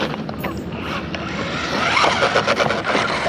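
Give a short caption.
1/16-scale brushed-motor RC drift car (Su Chi Yu 16301 / JJRC Q117E) driving on concrete, its small electric motor whining and rising and falling in pitch as the throttle changes.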